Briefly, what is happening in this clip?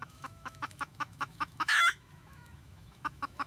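Red junglefowl hen cackling to call the rooster.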